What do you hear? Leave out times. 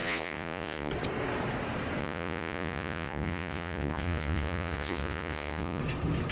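A person getting out of a parked car: scattered clicks and knocks from the door and from handling the camera over a steady background noise.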